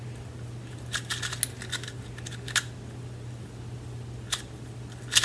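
A plastic YJ YuPo 2x2 speed cube being turned quickly in a solve, its layers clicking and clattering in scattered bursts, with a dense run of turns near the end. The cube is new out of the box and unlubricated, and it feels sandy when turned.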